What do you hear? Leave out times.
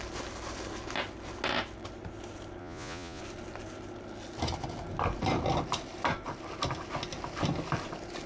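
Small clinks, taps and scrapes of a light bulb being handled and screwed into a scent-warmer lamp's socket.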